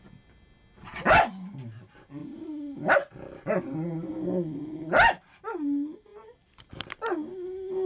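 Small white terrier giving three sharp barks about two seconds apart, with drawn-out whining between them and again near the end.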